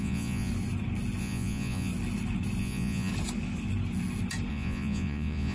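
Steady low hum, with a single sharp click about four seconds in as the reset on a Burnham Alpine boiler's Sage controller is released and the controller drops out of hard lockout.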